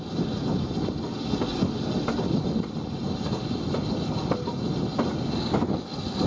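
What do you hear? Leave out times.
Steam-hauled train behind a BR Standard Class 4 2-6-4T tank engine running along, heard from an open carriage window: a continuous rumble of wheels on rail with clickety-clack over the joints.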